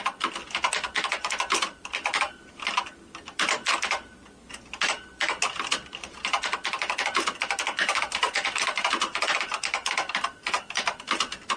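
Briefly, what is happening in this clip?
Typing on a keyboard: rapid, irregular key clicks in runs, with short pauses between the runs.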